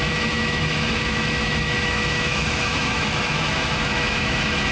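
The electric parking brake motor in the 2016 Honda Civic's rear brake caliper runs steadily, a low hum with a thin, even whine, as it retracts the brake pad actuator for brake pad service mode.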